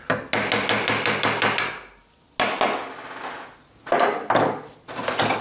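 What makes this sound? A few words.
hammer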